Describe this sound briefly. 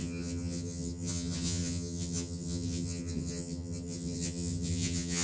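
Plastic-bag yarn (plarn) crinkling and rustling in soft, irregular crackles as it is pulled and worked with a crochet hook into single crochet stitches.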